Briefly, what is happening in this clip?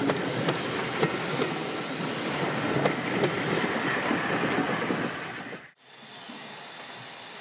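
LNWR 'Coal Tank' 0-6-2 tank steam locomotive working a train toward and past the listener.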